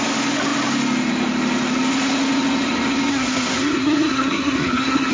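Lobster boat's engine running steadily, its pitch rising a little between about a half and two seconds in, then holding.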